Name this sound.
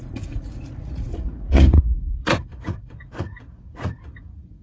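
car door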